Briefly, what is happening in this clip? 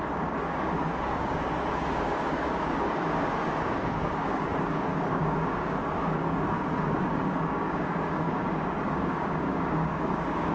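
Road traffic: a steady, unchanging noise of engines and tyres from cars driving along a road, with no revving or distinct events.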